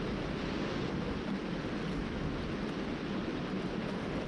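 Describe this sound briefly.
Steady rushing and splashing of running water, with no breaks or distinct strikes.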